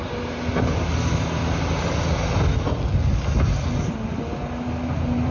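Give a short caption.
Caterpillar hydraulic excavator's diesel engine working under load as the bucket digs into a dirt pile, the engine note swelling and easing as the hydraulics work. Several clanks and knocks from the bucket and linkage come through over it.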